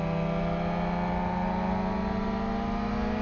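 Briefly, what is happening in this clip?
Sportbike engine pulling through a gear, its pitch slowly rising.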